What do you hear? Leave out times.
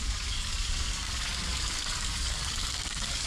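Steady whir of a remote-controlled flapping-wing bird's small electric motor and wings in flight, over a low wind rumble on the microphone.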